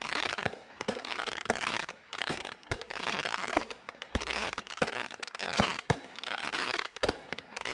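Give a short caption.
Broekhoff Tornado Superset consumer firework cakes firing a rapid string of shots that burst overhead.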